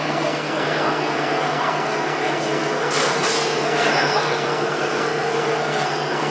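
Gondola lift station machinery running: the drive bullwheel and haul rope turning with a steady low hum and mechanical drone. A brief hiss comes about three seconds in.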